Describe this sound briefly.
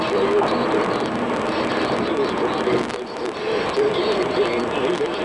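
Steady road and engine noise of a car driving on a highway, with an indistinct talk-radio voice running underneath.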